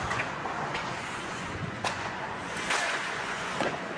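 Sharp cracks of hockey sticks striking the puck, four of them, the loudest two near the end, over steady rink noise.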